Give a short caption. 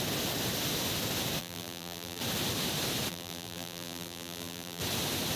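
Swollen, muddy floodwater torrent rushing in spate: a loud, even roar.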